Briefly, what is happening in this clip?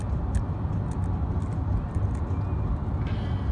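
Road noise inside a moving car's cabin: a steady low rumble, with scattered short clicks over it.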